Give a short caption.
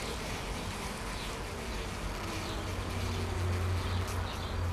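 Honeybees buzzing close by, a steady hum from the crowded cluster.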